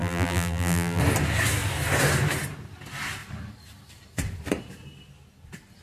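Wooden straightedge scraped along fresh wet cement plaster, a continuous rough scraping for about three seconds. Then it stops, and two short light knocks follow close together.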